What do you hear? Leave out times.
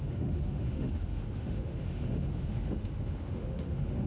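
Car driving on city roads, heard from inside the cabin: a steady low rumble of engine and tyres.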